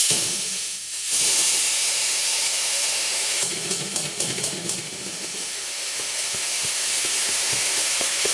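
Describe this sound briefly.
Wet, freshly washed black sesame seeds sizzling in a hot stainless steel wok as they are dry-roasted to drive off their moisture, with a wooden spatula stirring them.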